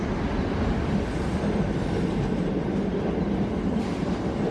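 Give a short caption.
New York City subway train wheels running on steel rail.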